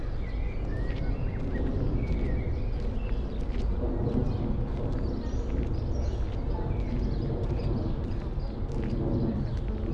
slow walk on sandy pathway, bikers, joggers, walkers, talkers, blackbirds ...
16 May, 19:50